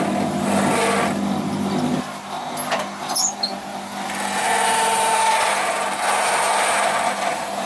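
An electric motor running in short spells, humming with a steady pitch that drops away and then comes back, with a few light clicks in between.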